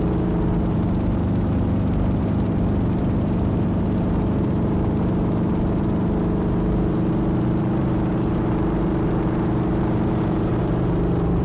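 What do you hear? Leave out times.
Piston-engine helicopter in flight, heard from inside the cabin: a loud, steady drone of engine and rotor.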